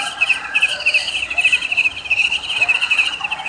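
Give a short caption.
Insects chirring in a steady fast pulse, the loudest sound throughout.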